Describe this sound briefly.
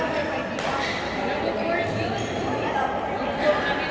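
Badminton rackets striking a shuttlecock in a doubles rally.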